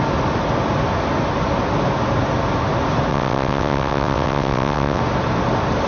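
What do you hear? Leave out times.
Table tennis rally.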